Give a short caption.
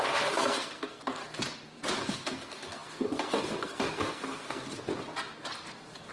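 Cardboard product box and its inner packaging being handled and unpacked: irregular rustling, scraping and light knocks of cardboard, plastic and paper.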